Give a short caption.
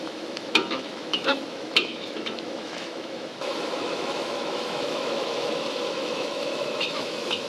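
Hot oil sizzling as pieces of fish fry, with a few sharp clicks.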